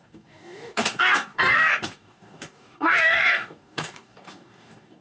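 Boys shouting excitedly, with one long loud yell about three seconds in. A few sharp knocks, the loudest about a second in, are a plastic water bottle landing.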